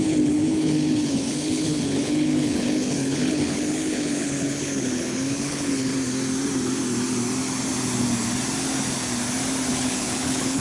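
Superstock pulling tractor's turbocharged diesel engine running flat out under heavy load while it drags the weight sled, a loud steady engine note with slight wavering under a strong high hiss. Near the end the pitch drops as the engine backs off at the end of the pull.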